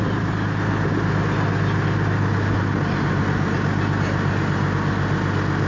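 Passenger ferry's engine running steadily under way, heard from on board as a deep, even drone, with the wash of the river along the hull.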